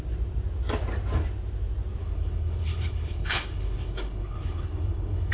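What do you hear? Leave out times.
Scattered sharp clicks, about eight, irregularly spaced, from a small yellow plastic object being handled and worked between the fingers, over a steady low hum.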